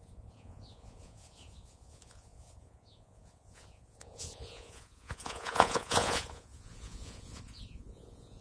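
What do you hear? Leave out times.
A magpie struggling in a wire-mesh cage trap, flapping its wings in short bursts.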